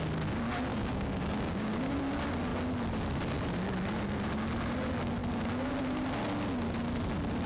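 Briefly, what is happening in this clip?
Modified race car's V8 engine at racing speed, heard loud from on board the car. The engine note drops and climbs again lap after lap.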